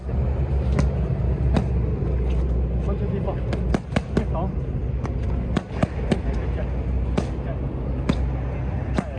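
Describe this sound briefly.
Boxing gloves punching handheld punch paddles: sharp smacks at irregular intervals, often in quick combinations of two or three, over a steady low rumble.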